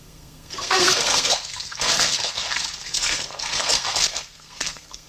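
Water splashing and sloshing, starting about a second in and surging several times over some four seconds, then a few short sharp knocks near the end.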